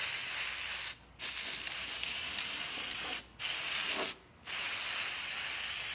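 Aerosol can of paint remover spraying: a steady hiss in four long bursts, broken by three short pauses.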